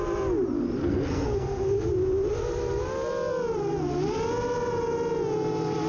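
FPV quadcopter's motors and propellers whining. The pitch rises and falls with the throttle as it swoops low across the yard.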